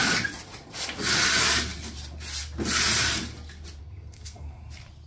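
Three rasping, rubbing strokes, each half a second to a second long, over a steady low hum.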